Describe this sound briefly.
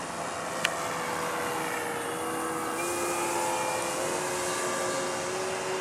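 Electric RC P-47 warbird in flight: its brushless motor and propeller make a steady whine that shifts up and down in pitch several times.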